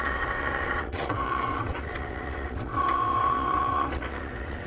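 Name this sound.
cutting machine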